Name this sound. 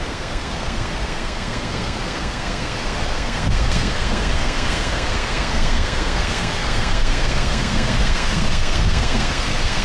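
wind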